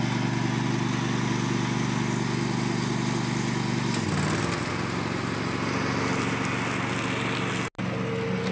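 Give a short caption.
Ride-on lawn tractor engine running steadily with its mowing deck engaged, sucking fallen leaves into the rear collector bag.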